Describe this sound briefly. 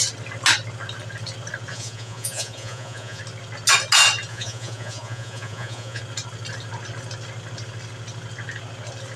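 A ladle clinking and scraping against the sides of an aluminium wok while stirring a coconut-milk stew: a handful of sharp, separate clinks.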